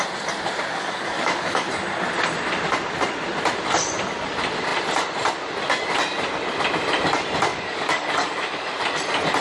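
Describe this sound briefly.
Diesel-electric multiple unit (DEMU) passenger train passing, its wheels clattering in a rapid run of clacks over rail joints and points, with a steady running tone beneath.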